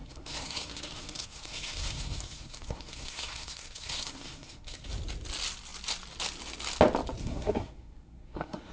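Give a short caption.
Tissue paper crinkling and rustling as small plastic figures are unwrapped by hand, with a few sharp knocks along the way.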